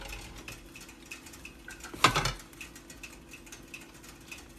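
A single loud clink of dishware against a glass serving tray about two seconds in, ringing briefly, among light ticks and rustles of hands folding a flatbread wrap, over a faint steady hum.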